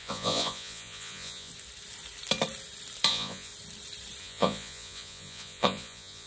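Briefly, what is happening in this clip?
Diced sausage frying in oil in a metal wok with a steady sizzle.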